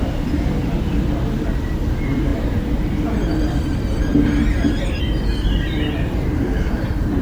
flagpoles in the wind
in front of the croatia radio and television building, part of the EBU sound workshop